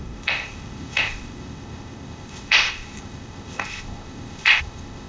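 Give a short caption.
Five sharp, short clicks at uneven intervals.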